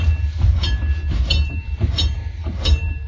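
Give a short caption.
Roller drive chains of a 1976 Attex 6x6 rattling and clicking over their sprockets as the drivetrain is turned by hand: a quick, irregular run of metallic clicks and clinks.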